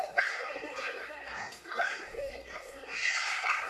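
Young children's excited voices, chattering and shouting while they play, with a loud high-pitched shout or squeal in the last second.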